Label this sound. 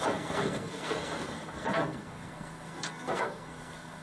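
knocking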